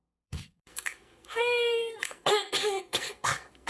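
A woman coughing in a fit: a first sharp cough about half a second in, a held high-pitched vocal sound, then a run of quick coughs and throat clearing.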